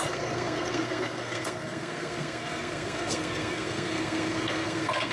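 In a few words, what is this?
wood lathe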